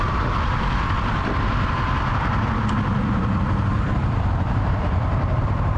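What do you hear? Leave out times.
A Kawasaki Ninja 400 motorcycle riding along, with its engine drone under heavy wind noise.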